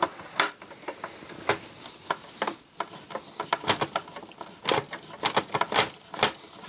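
Irregular small clicks, taps and scrapes of fingers handling plastic and metal parts around the drive mechanism of an opened Denon DCD-F100 CD player during reassembly.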